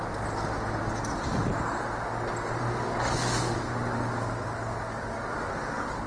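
Distant train running along the main line: a steady low rumble and hum. There is a brief louder rush about halfway through.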